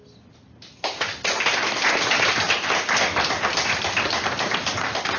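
Audience applauding, starting suddenly about a second in.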